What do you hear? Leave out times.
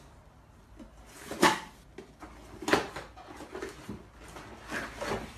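Cardboard boxes and packaging being handled, with several short knocks and rustles.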